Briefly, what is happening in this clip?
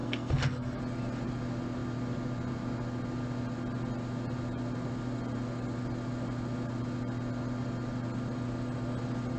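Steady low electrical mains hum with a buzzy edge, broken by two short sharp clicks.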